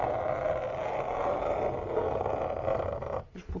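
A compass traced along the curved wall, its pencil scratching a line onto a cardboard template. It makes a steady, rough scraping that stops about three and a half seconds in.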